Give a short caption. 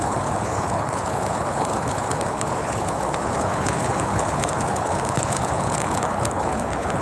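A hand-held bracken tinder bundle smouldering and catching flame, with a steady hiss and faint crackling.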